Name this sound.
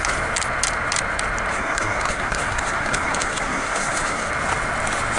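wrench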